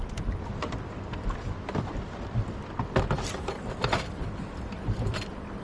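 Small boat on choppy river water: a steady low rumble with water slapping against the hull in several short, sharp knocks.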